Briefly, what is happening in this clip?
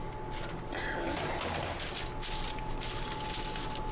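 Parchment paper rustling and crinkling under fingers as lime slices are pressed and shifted on a sheet tray.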